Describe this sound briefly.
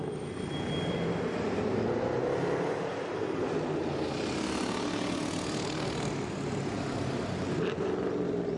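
Mercedes-Benz C63 AMG's 6.2-litre V8 with its catalytic converters removed, accelerating and revving through the gears, its pitch rising and falling again and again, loud throughout.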